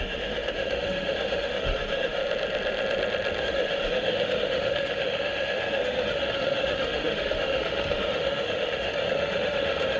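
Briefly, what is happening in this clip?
Steady mechanical drone of a boat's engine heard from underwater, muffled by the water.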